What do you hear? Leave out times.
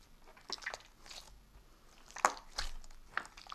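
Slime being squeezed and stretched by hand.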